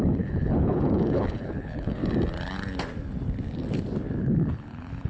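Wind buffeting the microphone, strongest for the first four and a half seconds, over the distant drone of a radio-controlled model aeroplane's motor in flight.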